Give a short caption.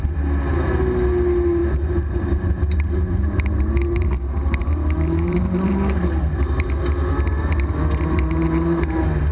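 Opel Manta GTE rally car's four-cylinder engine at full stage pace, heard from inside the cabin: loud and revving hard, its pitch climbing and dropping back again and again through gear changes and corners, over a constant low rumble.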